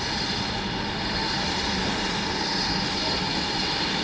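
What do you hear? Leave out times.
A train running on the line: a steady rumble with rail noise, even in level throughout.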